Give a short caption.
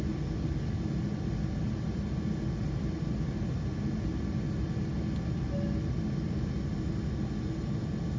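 Steady cabin noise of a four-engine Boeing 747 after takeoff, heard from a window seat over the wing: a loud, even, low rush of engine and airflow noise.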